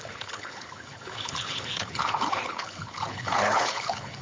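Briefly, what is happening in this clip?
Hooked arowana thrashing at the water's surface on a fly line, throwing up splashes.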